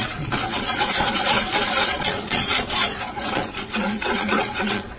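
Wire whisk scraping and clicking against a stainless steel saucepan, beating milk into a flour mixture for a white sauce. The whisking stops about five seconds in.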